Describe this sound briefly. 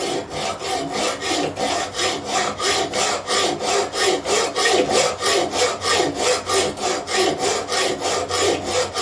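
Hand hacksaw cutting through a cast metal runner with steady back-and-forth strokes, the blade rasping on the metal.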